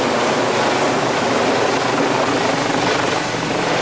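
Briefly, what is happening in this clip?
A large engine running steadily and loudly, with a constant drone of several held pitches over a rushing noise.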